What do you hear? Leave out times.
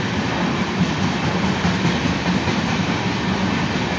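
Express passenger train coaches running past at speed, a steady loud rumble of wheels on rails.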